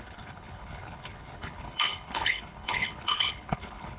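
Four sharp clinks of a metal utensil against cookware, starting about two seconds in, as chopped bell peppers and onions are added to the pot.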